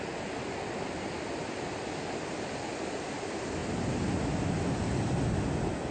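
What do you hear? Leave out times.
Rough ocean surf breaking on a sandy beach.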